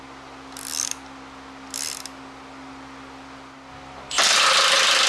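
A hand socket ratchet clicks in three short bursts about a second apart. About four seconds in, a Milwaukee M18 Fuel cordless impact wrench starts up loudly on a frame bolt and runs to the end.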